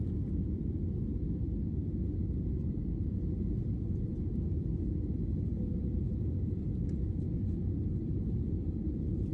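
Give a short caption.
Jet airliner cabin noise on takeoff: a steady low rumble of the engines at takeoff power, heard inside the cabin, which carries on unchanged through the takeoff run and into the climb after liftoff.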